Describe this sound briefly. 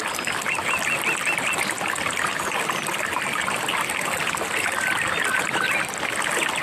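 A shallow river babbling over rocks: a steady, even rush of water with dense trickling and splashing.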